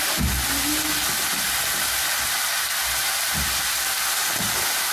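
Onions and minced meat frying in a pan, a steady sizzle. A soft low thump comes about half a second in, and two fainter ones follow later.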